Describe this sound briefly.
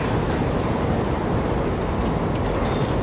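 Steady low rumble and hiss, with a few light metallic clinks of firing tools at the firehole of a Sentinel steam waggon's vertical boiler as the fire is lit.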